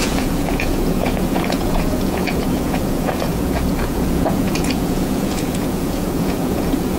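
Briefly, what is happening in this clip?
Close-up eating sounds of a miso katsu sandwich being bitten and chewed: many small scattered crunchy clicks and moist mouth sounds.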